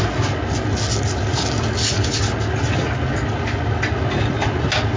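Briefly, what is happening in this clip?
A few short knocks on a wooden cutting board, from a kitchen knife and greens being handled, over a steady low hum.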